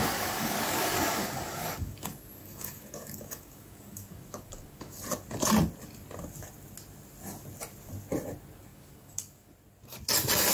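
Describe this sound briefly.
Corrugated cardboard box being handled and pulled off polystyrene packing: cardboard sides and flaps scraping, rubbing and rustling in several separate bursts, with quieter pauses between.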